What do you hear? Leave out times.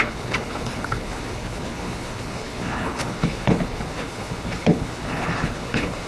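Table knife spreading cream cheese on a bagel: soft scraping with a few sharp clicks and taps of the knife.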